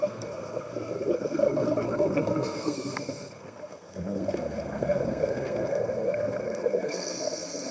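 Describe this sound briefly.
Scuba diver breathing through a regulator, heard underwater.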